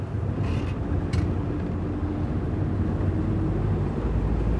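Engine and road noise of a moving vehicle heard from inside the cabin, a steady hum. Two short clicks about a second in.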